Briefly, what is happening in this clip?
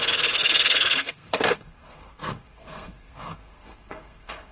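Hand saw working back and forth in a miter box, cutting screen-kit frame stock to length.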